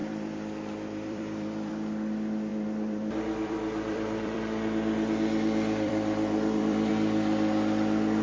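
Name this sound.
lawn mower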